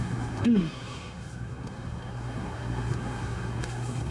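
A steady low hum, with one brief pitched sound that falls in pitch less than a second in and is the loudest thing heard.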